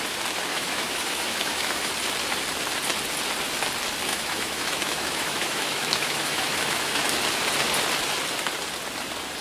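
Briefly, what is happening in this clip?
Steady rain falling.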